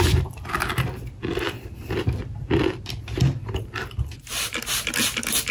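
Close-up crunching and chewing of granola eaten with skyr yogurt, in irregular bites, with one sharp low knock about three seconds in. Near the end the crunching gives way to a denser, even crackle.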